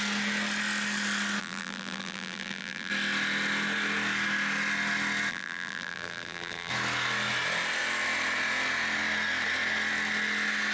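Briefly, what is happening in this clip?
Electric jigsaw running steadily, its blade cutting through the fiberglass lip of a car body.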